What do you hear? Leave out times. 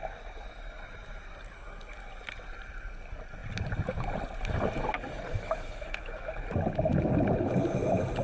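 Underwater sound picked up by a GoPro in its waterproof housing.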